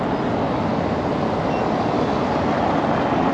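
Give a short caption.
Steady street traffic noise, cars driving around a cobbled roundabout, swelling gently up and down.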